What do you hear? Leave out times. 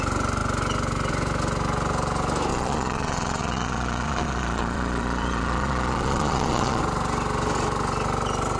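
Yanmar C10R crawler dumper's 10-horsepower diesel engine running steadily while the machine moves on its tracks and tips its dump bed over to the side.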